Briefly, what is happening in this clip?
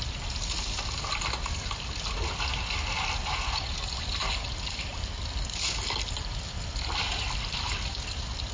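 Water splashing and pouring as crabs are washed in a basin.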